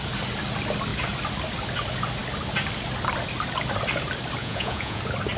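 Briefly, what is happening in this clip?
Steady high-pitched chorus of insects, with faint trickling of shallow creek water.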